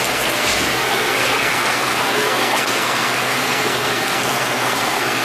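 Steady rain falling: an even hiss with the odd louder drop.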